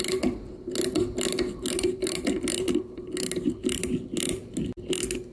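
Thread tap being turned back out of freshly tapped threads in hardwood with a hand tap driver: a run of even, sharp clicks, about three a second, that stops shortly before the end.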